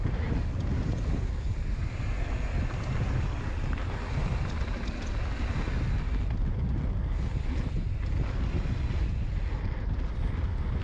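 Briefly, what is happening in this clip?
Steady wind buffeting on the microphone of a camera riding down a mountain-bike flow trail, a heavy low rumble with a rushing hiss over it.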